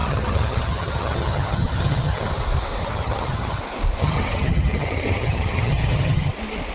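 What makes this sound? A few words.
stream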